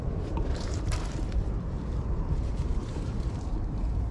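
Low, steady wind rumble on the microphone, with a few faint short rustles or clicks about a second in.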